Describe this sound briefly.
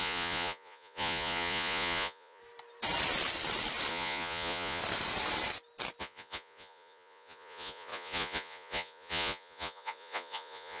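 Cordless drill boring into a steel bracket held in a bench vise.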